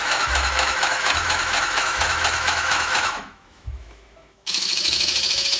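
Battery-powered mini sewing machine stitching Velcro onto canvas, the needle clattering rapidly. It runs for about three and a half seconds, stops, and starts again for a shorter run near the end.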